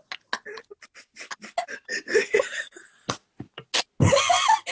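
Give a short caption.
Women laughing hard.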